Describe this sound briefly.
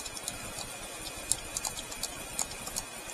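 Small, faint clicks of a precision screwdriver bit turning the screws in the handle scale of an Ontario Rat-1 folding knife.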